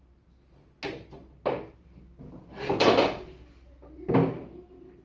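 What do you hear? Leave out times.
Laminated wooden bed-frame boards being handled: four bumps and scrapes of board against board.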